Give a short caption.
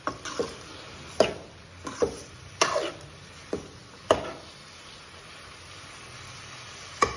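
Metal spoon stirring chopped bottle gourd in a metal kadai.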